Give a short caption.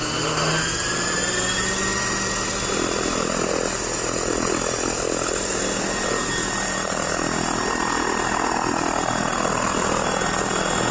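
Frenzy 600E electric RC helicopter spooling up on a 5S battery.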